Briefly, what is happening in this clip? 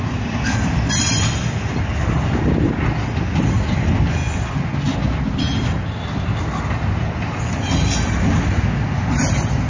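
Double-stack container well cars of a freight train rolling past: a steady rumble of steel wheels on rail, with repeated knocks and clacks as the trucks pass, and brief thin squeals from the wheels now and then.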